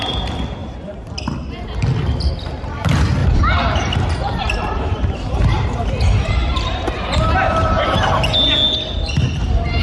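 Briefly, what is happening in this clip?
Volleyball play in a large gymnasium hall: a volleyball is struck by hands and hits the floor with sharp slaps, several times spread through the stretch. Players' shouts and calls come in between.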